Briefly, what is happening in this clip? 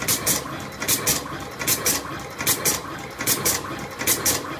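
Automatic wire-twisting terminal crimping machine running its cycle.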